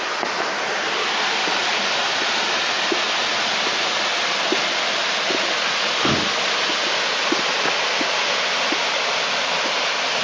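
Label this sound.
dam waterfall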